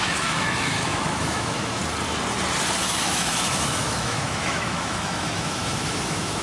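Road traffic running along a busy street, with a vehicle passing close about two and a half seconds in.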